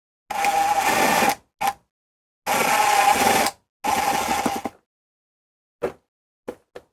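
Cordless drill driving screws into a wood panel: three runs of about a second each with a steady motor whine. A few short clicks come between and after the runs.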